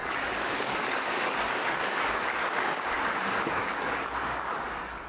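Audience applauding, starting at once and fading out over the last second.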